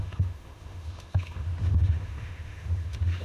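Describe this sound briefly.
Kayak being paddled on open water: paddle splashes and water slapping against the hull close to the bow, with low thumps.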